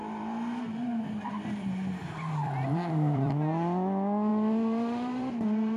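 Rally car engine coming off the throttle into a hairpin with the tyres squealing, the revs dropping to a low point about two and a half seconds in, then accelerating hard out of the corner with rising revs and a brief gear-change dip near the end.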